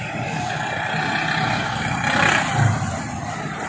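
Motor traffic: vehicle engines running with a steady low rumble, swelling louder a little before three seconds in.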